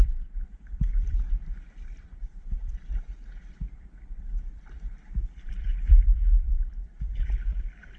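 Kayak paddle strokes in the water: irregular splashing and dripping as the blades dip and lift, loudest at the very start and again from about six seconds in. A gusty low rumble sits underneath.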